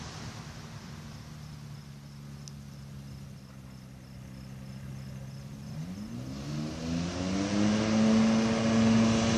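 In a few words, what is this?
ultralight aircraft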